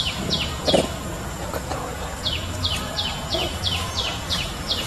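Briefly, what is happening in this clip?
A bird's high chirping.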